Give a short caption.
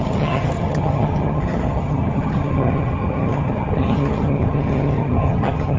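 Intercity train heard from inside a carriage, running on the rails.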